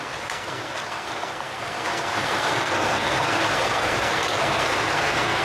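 Steady rain-like hiss that grows a little louder about two seconds in, with a few faint clicks.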